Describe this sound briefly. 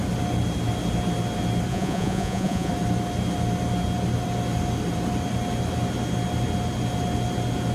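Boeing B-29 Superfortress's four Wright R-3350 radial engines and propellers droning steadily, heard inside the nose cabin on the landing approach, with a steady higher whine over the low drone.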